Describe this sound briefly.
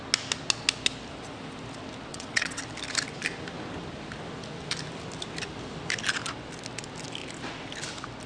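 Raw eggs being cracked by hand one after another into a stainless steel tray: sharp taps and shell crackles at an irregular pace.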